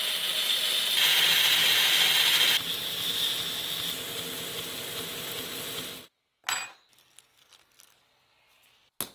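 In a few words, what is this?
belt grinder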